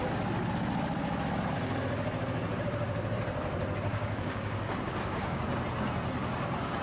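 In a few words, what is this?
locomotive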